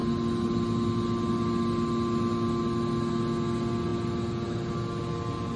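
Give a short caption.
Hydraulic pump motor of a metal baler running: a steady hum with several held tones.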